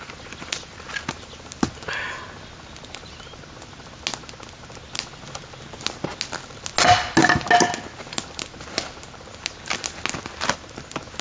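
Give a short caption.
Axe splitting frozen firewood on a chopping block.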